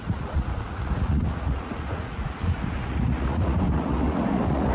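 Crickets trilling steadily in the background, under low, irregular thumps and rumble.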